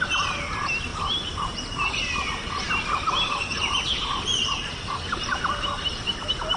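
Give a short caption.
A chorus of several birds calling over one another.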